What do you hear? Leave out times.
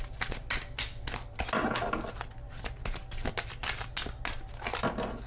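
A deck of oracle cards shuffled by hand.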